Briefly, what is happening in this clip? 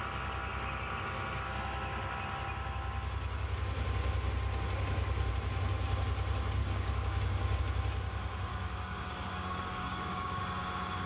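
Cab sound of a T44 diesel-electric locomotive hauling a freight train: the EMD twelve-cylinder two-stroke diesel throbs steadily under the noise of wheels on rail.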